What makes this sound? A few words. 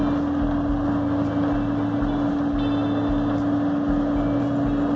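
grape harvester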